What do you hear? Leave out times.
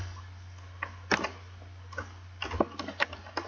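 Typing on a computer keyboard: irregular keystroke clicks in short runs with pauses between, over a steady low hum.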